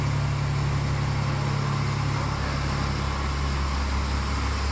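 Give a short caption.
Irish Rail 29000 class diesel multiple unit pulling away, its underfloor diesel engines running under power with a deep drone.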